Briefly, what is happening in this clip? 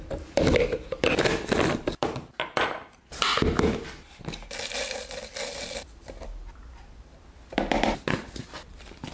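Crinkling and rustling of packaging being handled, in irregular bursts.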